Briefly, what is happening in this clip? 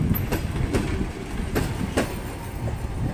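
Passenger coaches of a departing train rolling past at low speed: a steady rumble from the wheels and bogies, with sharp irregular clicks and clacks as the wheels cross rail joints.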